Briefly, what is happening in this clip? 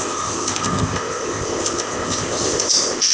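A few light clinks and scrapes against a stainless steel plate as sandwich halves are moved about on it.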